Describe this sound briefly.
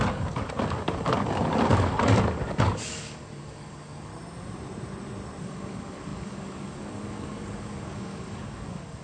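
Rear-loader garbage truck collecting trash.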